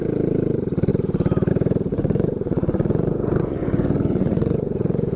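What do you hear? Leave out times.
Small motorcycle engine running under the rider, its pitch rising and falling as the throttle is worked.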